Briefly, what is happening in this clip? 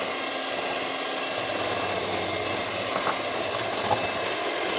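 Moulinex electric hand mixer running steadily, its twin beaters whisking eggs and sugar in a glass bowl as the mixture is beaten until pale.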